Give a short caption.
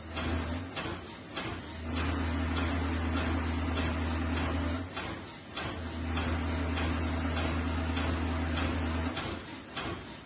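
Vibratory bowl feeder buzzing with a deep, steady hum as it shakes a bowl of plastic swabs.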